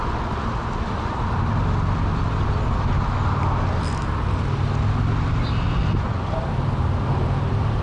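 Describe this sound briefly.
Steady rush of a shallow river's current running over a riffle.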